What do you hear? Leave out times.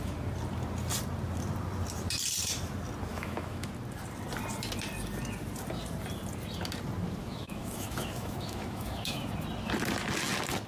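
Light kitchen handling noises: scattered small clicks and taps.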